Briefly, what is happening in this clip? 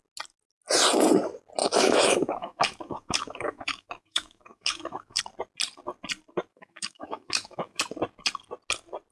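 Close-miked mouth sounds of someone eating rice and pork curry by hand.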